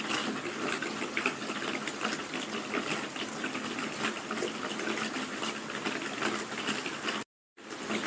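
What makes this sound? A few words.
rain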